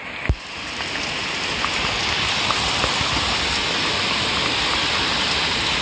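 Steady rain falling on a fish pond, an even hiss of drops on the water. It briefly drops away with two clicks just under half a second in, then carries on unchanged.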